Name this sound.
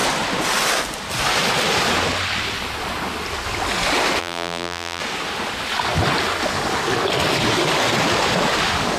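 sea waves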